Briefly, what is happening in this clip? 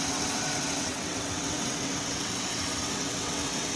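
AC TIG welding arc buzzing steadily with a high hiss as a crack in an aluminium mountain bike frame is welded.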